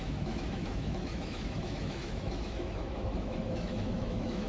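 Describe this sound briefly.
Loaded open coal wagons of a long freight train rolling past on the rails: a steady, loud noise of wheels and wagons running without a break.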